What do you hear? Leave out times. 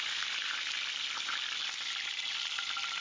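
Steak searing in hot olive oil in a cast-iron skillet: a steady sizzle with many small spattering pops.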